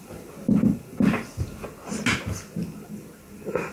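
Several short vocal sounds from a boy reacting to a sour apple Toxic Waste candy, coming in three groups: one about a second in, one halfway through, and one near the end.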